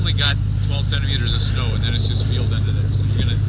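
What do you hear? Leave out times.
Dirt bike engine idling steadily close to the microphone.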